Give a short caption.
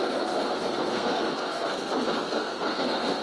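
Keikyu Line train running, heard from inside the passenger car: a steady rumble of running noise with irregular sharp wheel clacks over the rail joints.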